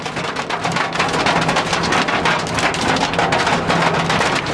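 Hail and heavy rain drumming on a car's roof and windscreen, heard from inside the car: a dense, continuous rattle of countless small hits that builds up over the first second.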